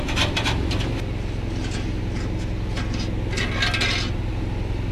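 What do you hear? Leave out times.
Scraping and rubbing of a grill being scrubbed clean, over a steady low rumble.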